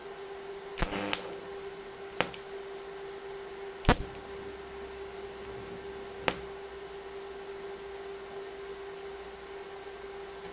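TIG welding arc on small stainless-steel parts: a steady buzzing hum, broken by a few sharp clicks, the loudest about four seconds in.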